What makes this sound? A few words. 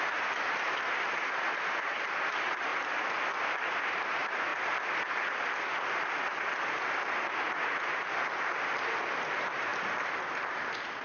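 audience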